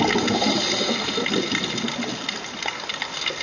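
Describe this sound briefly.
Scuba regulator exhalations underwater.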